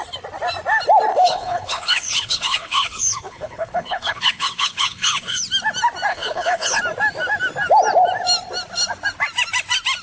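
Black-winged stilts calling: a loud, dense run of rapid, sharp yelping calls, several a second and overlapping, with brief lulls.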